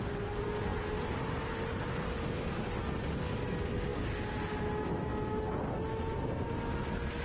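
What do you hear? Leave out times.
Yamaha R6 inline-four engine with an Akrapovic exhaust, running at fairly steady revs while cruising, its pitch drifting gently up and down, with wind rushing over the microphone.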